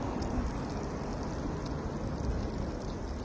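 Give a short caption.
Street traffic.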